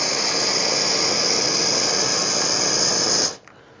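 Hot water dispensing from a Bezzera Aria TOP espresso machine's hot water wand into a glass: a steady hiss of water and steam that cuts off suddenly near the end as the valve is closed.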